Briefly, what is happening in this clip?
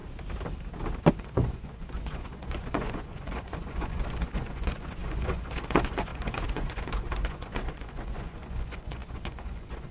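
Rain falling on a car's roof and windshield, heard from inside the cabin: a steady patter with scattered louder drops tapping now and then.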